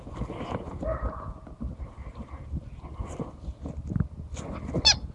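Rubber chicken toy squawking again and again as a dog bites and shakes it, with a short, loud, high squeak about five seconds in. The toy and the dog's feet rustle in the grass between squawks.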